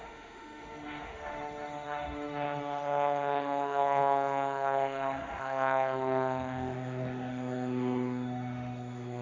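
Cessna AgTruck crop-duster's six-cylinder piston engine and propeller growing louder as it flies past low, its pitch falling steadily as it goes by. Near the end a sudden gust of wind hits the microphone.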